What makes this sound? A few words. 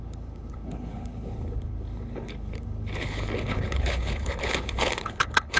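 paper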